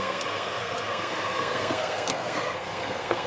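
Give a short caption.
Handheld butane cassette-gas torch burning steadily as its flame is played over a wooden board to melt a beeswax finish into it.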